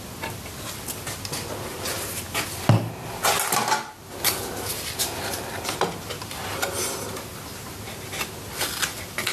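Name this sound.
wood scraping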